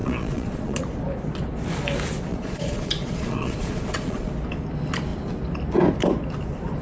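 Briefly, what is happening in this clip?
Close-miked eating sounds: chewing and mouth noises.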